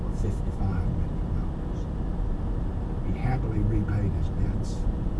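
Vehicle cruising at highway speed: a steady low rumble of engine, tyres and wind noise.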